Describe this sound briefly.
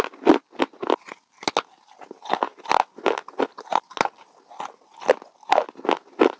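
Close-miked crunching of baked, unglazed terracotta clay bitten and chewed in the mouth. It comes in bursts of rapid sharp cracks separated by short pauses.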